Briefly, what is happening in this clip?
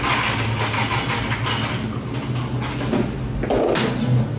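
Cafe interior ambience: a steady low hum under a haze of indistinct room noise and light clatter.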